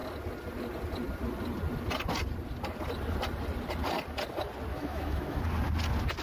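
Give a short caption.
Mobility scooter on the move: a steady low hum of the ride, broken by several short sharp knocks and rattles.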